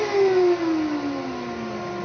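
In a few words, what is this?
thickness planer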